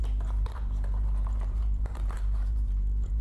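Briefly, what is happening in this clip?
Cardboard box being handled and opened: scraping, crackling and clicking of the card and its flaps, over a steady low hum.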